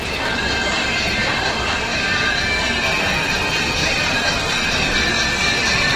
Novigrad, Croatia - evening street, late summer
28 August 2014